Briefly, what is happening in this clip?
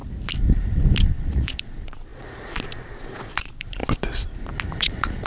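Close-up ASMR kissing and lip-smacking pressed right against a Tascam recorder's microphones.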